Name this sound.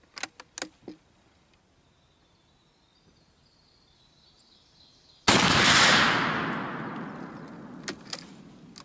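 rifle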